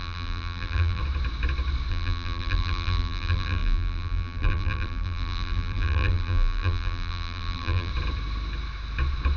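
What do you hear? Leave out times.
Car driving along a gravel road: the engine runs steadily under heavy low rumble from wind and road, with scattered clicks of gravel under the tyres.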